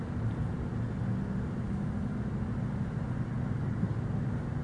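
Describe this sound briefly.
Steady low hum with a faint even hiss: room tone, with no distinct sound from the stamp pressing into the soft clay.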